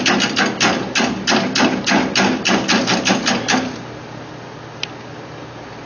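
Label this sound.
load tester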